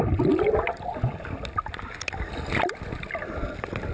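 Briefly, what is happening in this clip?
Muffled underwater water noise picked up through a diving camera, with low rumbling swells and gurgling, and scattered sharp knocks and clicks.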